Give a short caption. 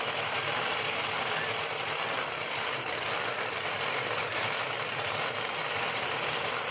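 Drag race cars' engines running loud and revving at the starting line, under steady crowd noise.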